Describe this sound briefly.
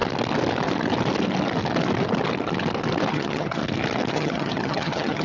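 A motorcycle at cruising speed: steady wind rushing over the microphone, with engine and road noise underneath.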